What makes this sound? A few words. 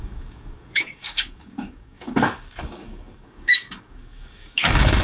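lovebird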